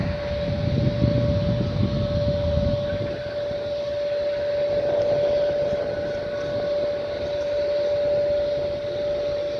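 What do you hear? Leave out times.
Jet airliner engines heard across the airfield.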